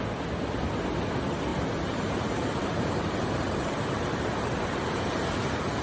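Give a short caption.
Ocean surf washing on a beach: a steady rushing noise that does not rise or fall.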